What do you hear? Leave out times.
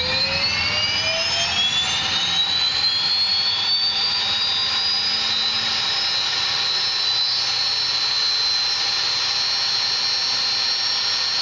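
Pilatus PC-12's Pratt & Whitney PT6A turboprop engine starting up.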